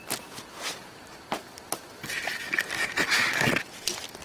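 Footsteps crunching on dry dirt and gravel, a few scattered steps at first, then steady walking from about halfway through, with one sharp knock near the end.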